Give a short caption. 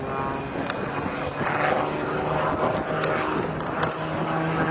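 Small aerobatic propeller plane running overhead through a display manoeuvre.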